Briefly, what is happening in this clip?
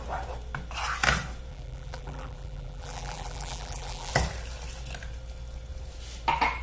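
Wooden spoon stirring a thick, creamy sauce in a pot on the hob, with a faint sizzle of the sauce cooking.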